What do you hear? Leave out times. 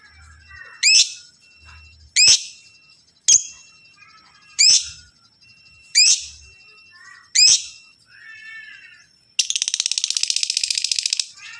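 Blue-mutation lovebird calling.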